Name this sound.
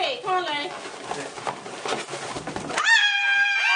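screaming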